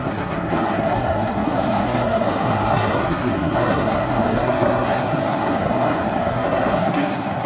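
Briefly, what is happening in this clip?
Diesel semi-truck engines running as tractor-trailers pull slowly away at low speed.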